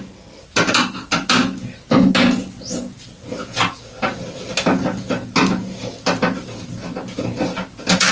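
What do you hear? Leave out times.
Microwave oven being dismantled with a screwdriver.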